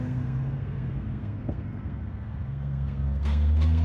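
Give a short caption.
Several car engines revving and accelerating past one after another.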